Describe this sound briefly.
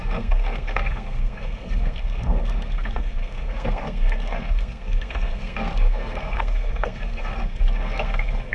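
Water sloshing and splashing close by as sprint kayak paddles dig in and pull through the water, with irregular splashes over a constant low rumble of water and wind on the microphone.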